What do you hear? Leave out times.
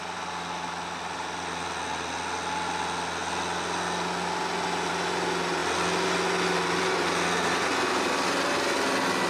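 Kubota L5018 tractor's diesel engine running steadily under load while it drives a rotary tiller through the soil.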